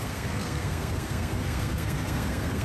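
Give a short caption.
Heavy driving rain pouring steadily.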